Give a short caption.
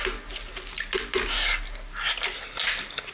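Close-miked eating sounds: a person chewing and crunching fried dal kachori with spicy ghugni, with many irregular wet clicks and a few louder crunches.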